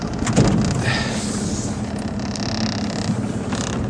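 Outboard motor of an aluminium coaching launch running steadily under way, with wind and water noise over it and a brief rush of noise about half a second in.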